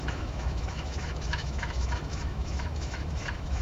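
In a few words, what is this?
sump plug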